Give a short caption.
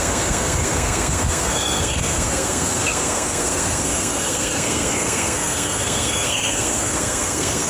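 Steady high-pitched chorus of crickets.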